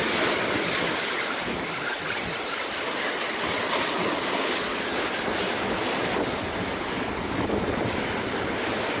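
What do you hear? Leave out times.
Small sea waves washing and breaking against shoreline rocks, with wind buffeting the microphone.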